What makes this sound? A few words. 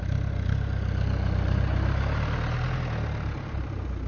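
forklift engine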